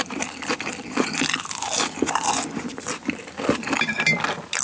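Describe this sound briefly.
Close-miked crunchy biting and chewing of toasted bread with sausage and spicy stir-fried ramen.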